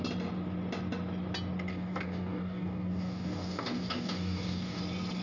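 A metal ladle clinking against a steel wok on a gas burner, then oil poured from the ladle into the hot wok, sizzling from about three seconds in. A steady low hum runs underneath, and the ladle scrapes the pan near the end.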